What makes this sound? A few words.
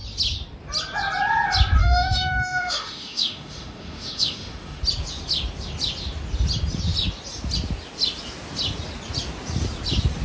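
rooster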